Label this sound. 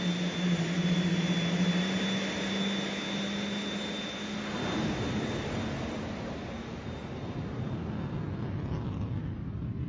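jet engine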